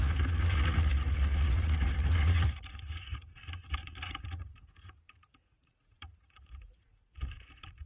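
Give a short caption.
Dog sled gliding over snow, heard through a camera mounted on the sled: a continuous rumble and scraping hiss from the runners and the shaking frame.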